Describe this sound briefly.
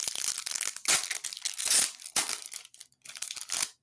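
Foil wrapper of a baseball card pack being torn open and crinkled by hand.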